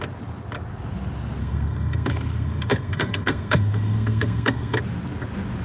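Chicken pecking and scratching in wood shavings: irregular sharp taps and clicks. A low steady hum sits underneath and grows louder about three and a half seconds in.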